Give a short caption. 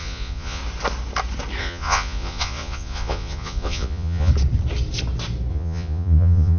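Rustling and short clicks of a cloth sack being handled and pulled over a person's head.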